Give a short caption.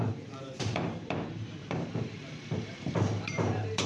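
Butcher's cleaver chopping mutton on a round wooden chopping block.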